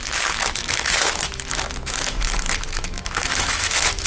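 A plastic zip bag holding small packets of diamond painting drills, crinkling in irregular bursts as it is handled.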